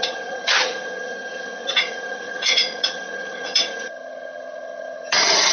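A few sharp metallic clicks and knocks from the steel frame of a homemade table saw being handled, the loudest about half a second in. Near the end, a short burst of arc-welding crackle on the frame.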